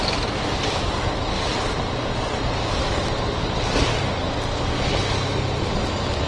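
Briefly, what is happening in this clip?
Honda CB300R's single-cylinder engine running steadily at low speed as the motorcycle filters between lanes of slow traffic.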